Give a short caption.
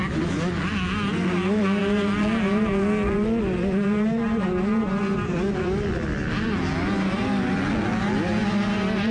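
Several 125cc two-stroke motocross bikes running together, their engine notes rising and falling and overlapping as the riders work the throttles, under a steady drone.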